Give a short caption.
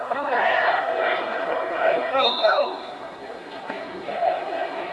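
Wheelchair rugby play on a hardwood gym floor: the ball bouncing, wheelchair tyres squeaking briefly as players turn and push, and a couple of sharp knocks, under players' and spectators' voices.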